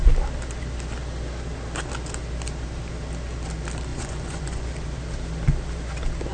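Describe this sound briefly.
Soft plastic penny sleeves crinkling and rustling in irregular spells as trading cards are slid into them one after another, with a few soft knocks on the table.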